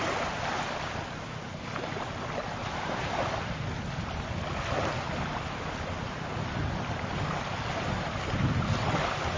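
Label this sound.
sea waves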